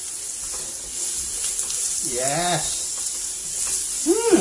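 Chopped onion, bell pepper and chili sizzling in a little oil in a non-stick frying pan, stirred with a spatula. The sizzle is a steady hiss.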